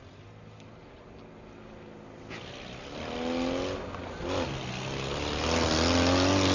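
Motor vehicles accelerating away over a level crossing, engine pitch rising as they speed up: one passes close by about four and a half seconds in, and a second, louder one builds toward the end.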